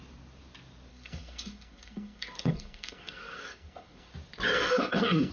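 A man coughs hard, a short bout of two or three coughs about four and a half seconds in. Earlier, about two and a half seconds in, a plastic bottle knocks as it is set down on a table.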